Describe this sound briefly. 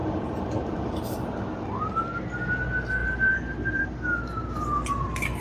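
Steady hum of an FBD frozen beverage (Slurpee) machine running.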